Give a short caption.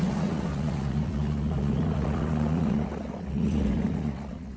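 Old Toyota Land Cruiser's V8 engine revving up and down as the 4x4 works through muddy ruts, its pitch rising and falling again and again.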